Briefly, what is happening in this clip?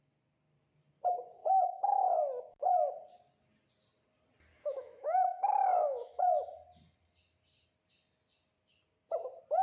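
Spotted dove cooing.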